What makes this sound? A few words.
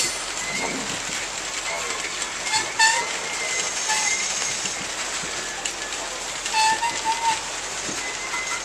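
freight train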